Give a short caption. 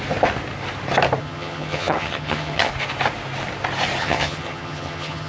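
Paper shopping bag and a card envelope being handled: a string of short paper crinkles and rustles over a steady low hum.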